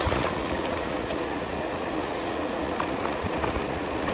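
Steady rumbling road and wind noise from riding an electric bike, with a faint steady hum and a few light rattles.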